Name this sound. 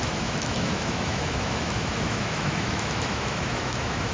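rain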